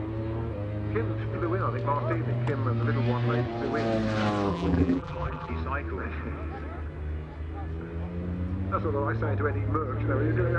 World Superbikes 2002 ... WSB free-practice contd ... one point stereo mic to mini-disk ... date correct ... time probably not ...